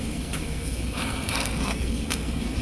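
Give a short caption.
A paintbrush dabbing and stroking gloss glaze onto a thin wooden earring: soft scratchy strokes and scattered small clicks over a low steady hum.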